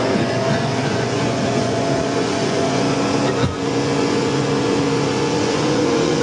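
Engine of an open-sided side-by-side utility vehicle running steadily while driving along a road, with wind and tyre noise. A single short click about three and a half seconds in.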